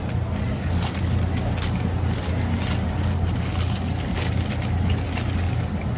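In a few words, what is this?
paper wrapper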